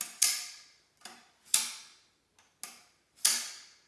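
Aluminium underarm crutch having its height adjusted: the lower leg tube is slid and its spring push-button snaps into the holes. About six sharp metallic clicks, each with a short ringing fade.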